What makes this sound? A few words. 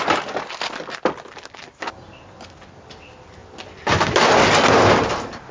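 power tool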